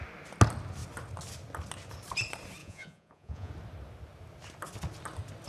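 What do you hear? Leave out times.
Table tennis rallies: the plastic ball clicking off the bats and the table in quick back-and-forth exchanges, point after point, with a few loud sharp hits standing out.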